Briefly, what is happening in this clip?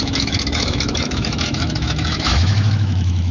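Car engines running as cars drive out past, among them a classic muscle car.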